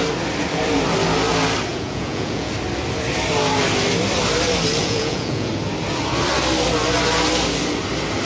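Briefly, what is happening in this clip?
A field of dirt-track modified race cars running at speed, their V8 engines revving up and down as cars pass close by one after another, the engine note rising and falling with each pass.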